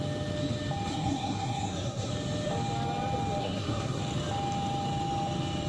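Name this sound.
level crossing alarm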